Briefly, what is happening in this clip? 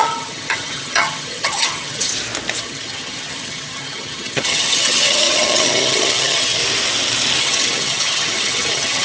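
A metal spatula clanks and scrapes against a steel flat-top griddle in a quick run of sharp strikes.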